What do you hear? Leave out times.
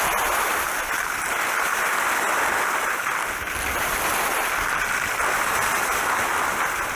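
Skis carving down a wet, slushy piste.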